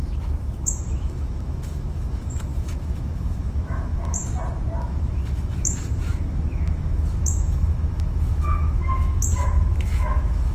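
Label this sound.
animal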